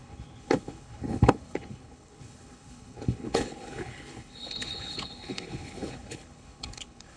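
Rigid cardboard box being handled and opened by hand, with a few sharp knocks of box and lid against each other and soft scraping of cardboard, then a plastic bag crinkling near the end.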